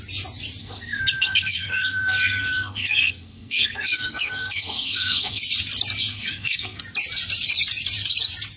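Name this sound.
lovebird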